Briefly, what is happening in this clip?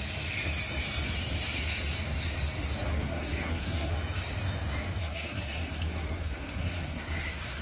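CSX freight train of autorack cars rolling past at a grade crossing: a steady low rumble of wheels on rail, with wheel squeals coming and going.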